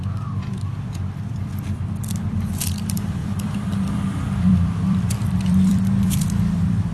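Polished stone beads of bead bracelets clicking and clinking against each other as the bracelets are handled, in scattered light clicks with a small cluster about two and a half seconds in, over a steady low hum.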